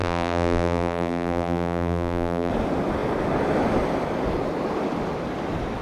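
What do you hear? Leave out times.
Surf breaking on a sandy shore in strong wind, with wind buffeting the microphone. The wind and surf swell louder.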